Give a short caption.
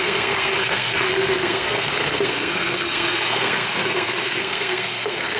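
Motorized equine dental float, a cordless drill driving a guarded rotary carbide-chip disc, running and grinding a horse's cheek teeth.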